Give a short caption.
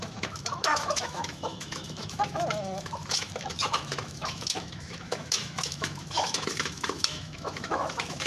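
A flock of Aseel chickens clucking and giving short calls at intervals, over many quick sharp clicks of beaks pecking at feed and the feeder.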